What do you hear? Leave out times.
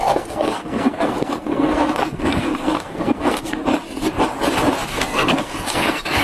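Crunching and chewing of shaved ice coated in matcha powder: a dense, irregular run of crisp crunches and crackles as the ice is bitten and ground between the teeth.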